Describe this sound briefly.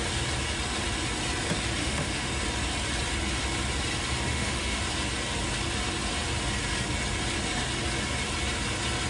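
Steady drone of commercial kitchen machinery: a constant, even rush with several steady hums underneath, unchanging throughout.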